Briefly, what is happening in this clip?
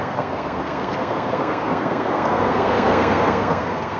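Street traffic.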